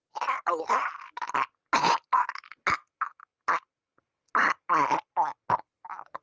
Sound effects > Human sounds and actions
Throat Slit
I recorded this thing with my phone's microphone.
gore, death